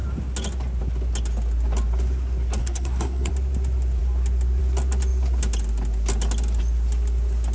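Safari truck driving along: a heavy low rumble with a steady engine whine, swelling toward the middle, and frequent clicks and rattles from the vehicle.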